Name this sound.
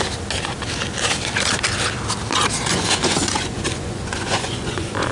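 paper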